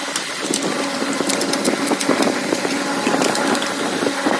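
Light clicks and taps of a cut cardboard piece being picked up and handled on a workbench, over a steady low hum.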